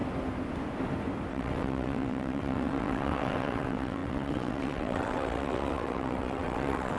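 Escalator running: a steady mechanical rumble with a constant low hum.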